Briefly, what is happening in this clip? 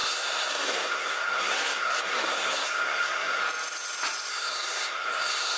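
A steel hollowing tool cutting and scraping inside a vase spinning on a wood lathe: a continuous rasping scrape of steel on wood that swells and eases as the tool moves, over a steady high tone.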